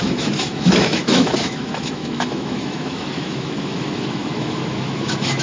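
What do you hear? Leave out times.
Isuzu NPR 4WD truck driving over a rough dirt track: the engine runs steadily under constant rattling and clattering.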